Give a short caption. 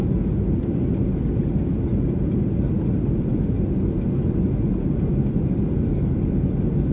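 Steady in-flight cabin noise of a Boeing 737-800 heard from a window seat over the wing: a constant low rush of airflow and CFM56-7B engine noise.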